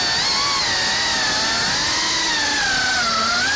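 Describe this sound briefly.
FPV drone's brushless motors and propellers whining as picked up by the onboard camera, the pitch wavering up and down with the throttle, over a loud rush of air noise.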